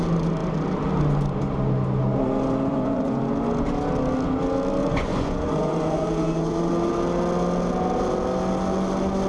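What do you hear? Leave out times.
VW Lupo GTI Cup race car's four-cylinder engine at racing speed, heard from inside the cabin, revving up and dropping back at each gear change.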